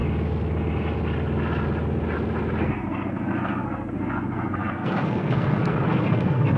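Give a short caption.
Propeller aircraft's piston engine droning steadily, its tone changing abruptly a few times.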